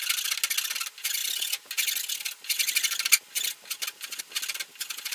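Flat metal hand file scraping across the edge of a laminated wooden guitar neck in quick repeated strokes, a harsh high rasp broken by short gaps, shaping a carved facet down to a pencil line.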